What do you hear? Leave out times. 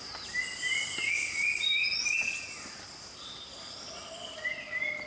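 Forest birds calling over a steady high-pitched insect drone.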